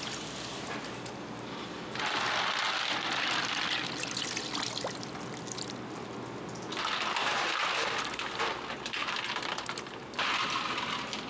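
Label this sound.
running water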